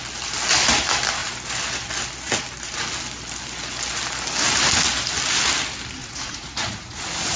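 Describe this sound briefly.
Clear plastic bag crinkling and rustling in uneven bursts as a folded shag rug is pulled out of it.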